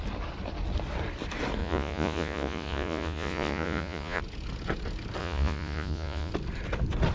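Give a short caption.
Mountain bike being ridden over trail: a steady low rumble of the tyres rolling, with frequent rattles and clicks from the bike.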